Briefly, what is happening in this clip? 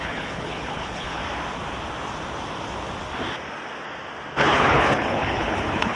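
Wind rushing over the microphone, a steady roar of noise.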